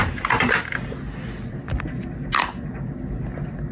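Plastic skincare bottles being handled and set down on a table: a quick cluster of small clicks and knocks in the first second, then one sharper click a little past halfway.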